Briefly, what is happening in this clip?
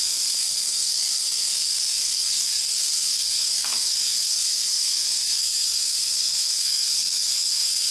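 Aluminium pressure cooker whistling.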